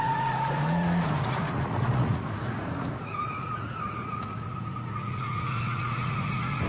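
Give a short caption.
Car tyres squealing continuously as the car is thrown through handbrake turns, the squeal wavering in pitch, over the engine revving.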